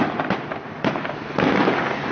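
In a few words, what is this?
fireworks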